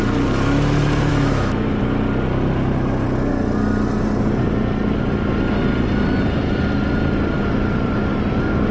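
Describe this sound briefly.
ATV (quad bike) engine running under way, its note shifting up and down a few times as the throttle changes.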